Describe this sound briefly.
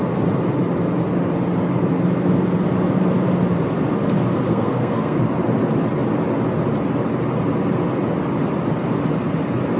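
Car driving at speed on a dual carriageway, heard from inside the cabin.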